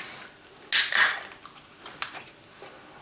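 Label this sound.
drink can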